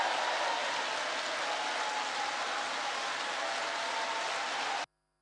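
A large conference audience applauding, a steady dense clapping that cuts off abruptly a little over four and a half seconds in.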